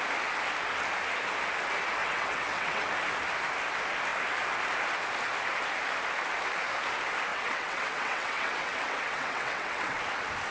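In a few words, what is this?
audience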